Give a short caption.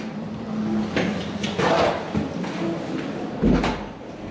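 Footsteps going down a tiled indoor stairway.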